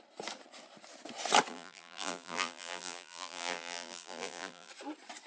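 Cardboard box packaging and a plastic-cased mini air compressor being handled during unboxing: a run of rustles, scrapes and light knocks, the loudest about a second in.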